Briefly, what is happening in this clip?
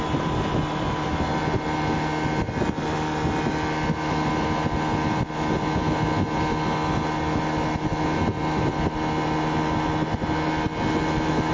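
Honda PCX scooter's single-cylinder engine running steadily at a constant cruise of about 55 mph, with wind noise on the microphone.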